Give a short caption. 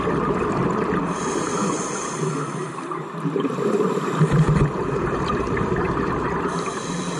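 Scuba diver breathing through a regulator, heard underwater.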